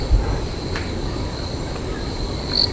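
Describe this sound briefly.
Tropical forest ambience: insects shrilling steadily at a high pitch, with scattered short bird calls.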